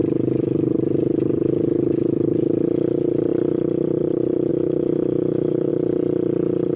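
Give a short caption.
Small ATV engine running at steady revs as the quad drives through grass.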